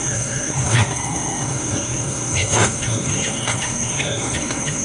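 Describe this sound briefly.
A rooster crowing faintly, over a steady high-pitched insect trill. Several sharp knocks and clicks from pots and utensils being handled at the cooking fire.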